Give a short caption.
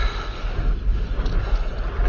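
Wind buffeting the microphone over choppy sea water sloshing against a stand-up paddleboard, a steady rushing noise with a heavy low rumble.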